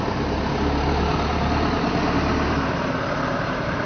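A motor vehicle engine running with a low, steady hum that fades back about three seconds in, over steady background noise.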